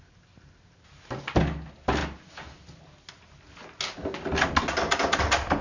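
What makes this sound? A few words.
knocking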